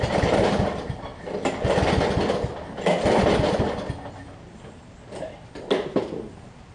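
Kohler XT7 Courage engine on a push mower being pull-started three times. Each recoil pull cranks the engine in a quick run of compression chuffs that dies away without the engine catching, typical of a no-start engine. A few light clicks follow.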